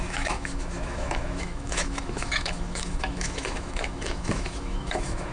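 Small folded paper slips being handled and unfolded by hand, making irregular crisp crinkles and ticks of paper.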